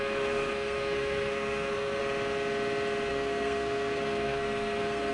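Steady machine hum of a concrete compression testing machine's hydraulic pump running, several steady tones held at an even level. No cracking or breaking of the concrete is heard.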